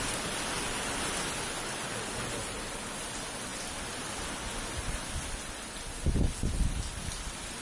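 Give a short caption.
Heavy rain drumming on a bus-stop canopy and the wet street, a steady hiss that slowly eases off.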